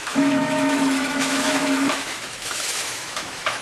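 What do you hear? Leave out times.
Air-cushion packaging machine running.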